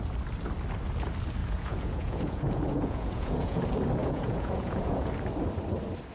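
Heavy downpour of rain and hail in a thunderstorm: a dense hiss of many small hits over a deep continuous rumble that eases near the end.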